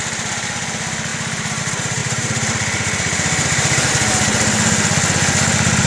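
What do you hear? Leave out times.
Small engine of a 7.5-inch-gauge ride-on diesel switcher locomotive running steadily as it pushes a snowplow through snow.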